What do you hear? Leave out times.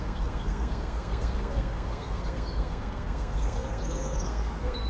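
Outdoor garden ambience: several small birds chirping and calling in short, scattered notes over a steady low background rumble.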